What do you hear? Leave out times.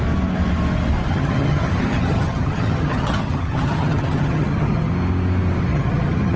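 Inside a 2002 Gillig Advantage transit bus under way: the Cummins ISC inline-six diesel and Voith 864.3E automatic transmission run with a steady low drone whose pitch shifts several times, under a thin high whine that wavers up and down.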